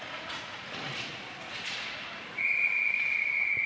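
A steady, high, single-pitched whistle blast begins about two and a half seconds in and holds to the end, over a background of ice-rink noise. The whistle is typical of a coach's whistle stopping or starting a drill.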